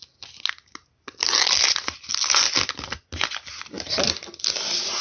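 Trading-card pack wrapper crinkling and rustling in several bursts as the opened pack is pulled apart and the cards are slid out, cutting off just before the end.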